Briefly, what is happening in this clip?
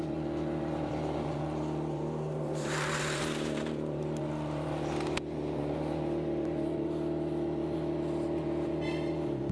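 Suzuki Hayabusa's inline-four engine through a Racefit aftermarket exhaust, running steadily at idle and low speed with a couple of brief dips in pitch.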